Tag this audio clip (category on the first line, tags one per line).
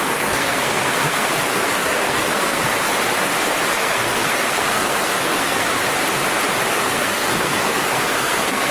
Soundscapes > Nature
bank
bridge
cars
flowing
river
rocky
small
under
water